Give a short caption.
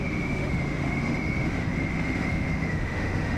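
Royal Enfield Super Meteor's 648cc parallel-twin engine running while the motorcycle is ridden.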